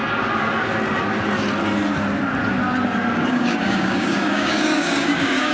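IndyCar engines, the 3.5-litre Honda V8s, running at speed as a group of cars goes down the track, a steady, unbroken engine note.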